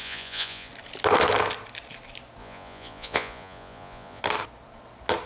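Dried red ginseng slices being handled and dropped into a paper bowl on a kitchen scale: a brief rustling crunch about a second in, then three short clicks and taps as pieces land.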